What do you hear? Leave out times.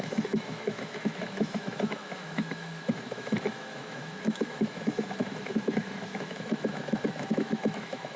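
Computer keyboard typing: irregular key clicks in quick runs with short pauses, over a faint steady hum.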